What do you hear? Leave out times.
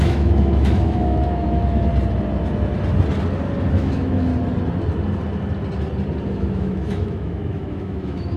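Scania K230UB city bus heard from inside the cabin while under way: its rear-mounted five-cylinder diesel gives a steady low drone, with whines that slowly rise and fall and scattered short rattles and clicks.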